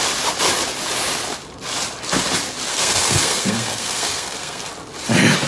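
A thin plastic takeout bag rustling and crinkling as it is untied and pulled open by hand, with a brief vocal sound from the man near the end.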